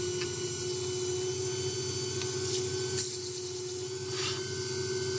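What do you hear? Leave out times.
Wood lathe running with a steady hum while a hand-held turning tool cuts into a spinning oak box, the cutting hiss coming and going.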